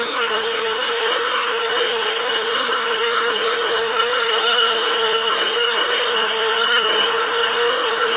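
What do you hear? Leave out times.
Motor-driven machine running with a steady, high whine, one held tone with overtones above it.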